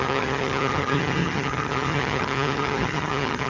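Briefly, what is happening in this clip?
Heavy semi-truck's diesel engine running steadily as the tractor-trailer creeps onto a truck weighbridge.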